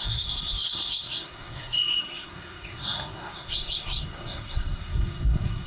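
A small songbird singing: two fast, high trills of repeated chirps, one early and one about four seconds in, with a short whistled note between them. Soft low knocks from the noodle box being handled come near the end.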